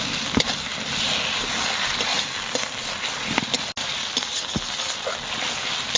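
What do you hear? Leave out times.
Spice paste frying and sizzling in oil in an aluminium kadai while a spatula stirs it, with short scraping clicks against the pan. It is the masala of ground ginger-garlic, cumin-coriander and chillies being fried down.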